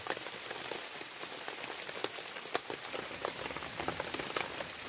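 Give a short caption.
Light drizzle falling on leaves and bare ground: a steady hiss of rain with many separate drops heard.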